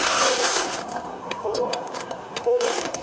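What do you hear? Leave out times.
Rustling and clicking handling noise close to a police body camera's microphone, coming in three bursts.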